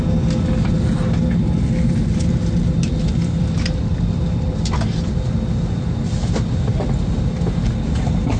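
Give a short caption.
Steady low rumble and hum of a vehicle interior, with a faint steady tone and a few light clicks.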